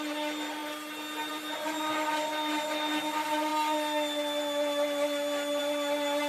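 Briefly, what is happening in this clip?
Electric random orbital sander running with a steady whine, its pad sanding old paint off the steel decklid of a vintage VW Beetle.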